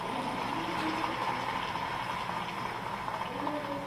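Audience applause in a hall, many hands clapping in a steady, dense patter.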